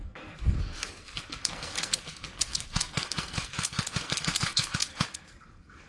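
Footsteps crunching and rustling through dry leaf litter and brush, a dense irregular run of crackles that dies down about five and a half seconds in. A low thump comes just under a second in.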